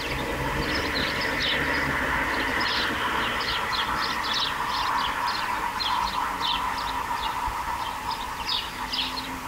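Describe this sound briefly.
Small birds chirping in quick repeated short notes.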